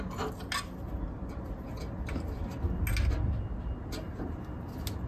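A few light, separate metallic clicks and clinks of a steel spanner being fitted to and turned on the clutch pedal adjuster under a Morris Minor.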